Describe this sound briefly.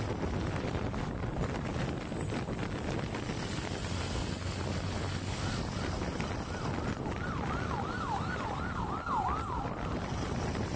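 Honda TMX 125's single-cylinder four-stroke engine running steadily at cruising speed, with wind rushing over the microphone.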